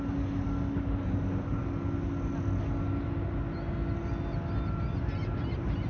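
Steady machinery drone with a constant low hum from the moored bulk cargo ship and its quayside unloading machinery. A fainter, higher tone comes and goes over it.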